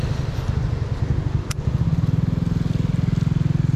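A small engine running steadily, growing louder about two seconds in, with a single sharp click just before.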